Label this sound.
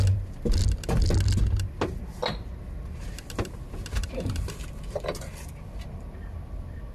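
bricklaying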